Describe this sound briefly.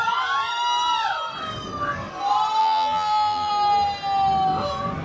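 Crowd of spectators shouting and screaming.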